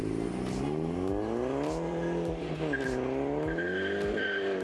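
Turbocharged VW Golf Mk5 four-cylinder TFSI engine accelerating hard, its pitch climbing through the revs and dropping sharply at gear changes about halfway and near the end. Sharp cracks come here and there.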